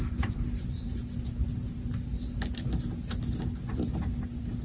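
Fingers twisting stripped copper wire ends together: faint, irregular scratching and small ticks of wire strands and insulation being worked by hand, over a steady low hum.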